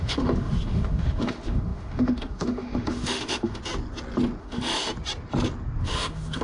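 A Makita push lawn mower being handled and turned around: scraping and rubbing with a scatter of clicks, and two sharp knocks about four and five seconds in.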